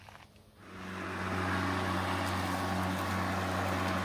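A red battery-powered walk-behind lawn mower spins up about a second in, then runs with a steady hum while cutting grass.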